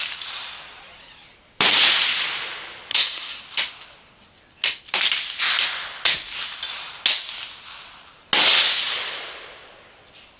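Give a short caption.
Rifle fire from an AR-15 in .300 Blackout shooting subsonic rounds: about a dozen sharp reports at uneven intervals, a few trailing a long fading echo. Mixed in are the hits of bullets on a hanging steel target.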